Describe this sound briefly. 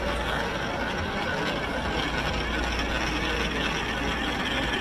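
A coin rolling around the curved plastic funnel of a coin-spiral wishing well: a steady rolling whir that grows louder and rises a little in pitch as the coin circles faster toward the centre hole.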